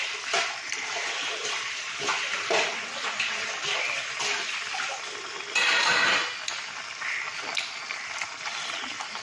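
Pork curry simmering in an aluminium pan while a metal spoon stirs it, with the spoon scraping and knocking against the pan now and then over a steady wet sizzle. The loudest scrape comes about five and a half seconds in.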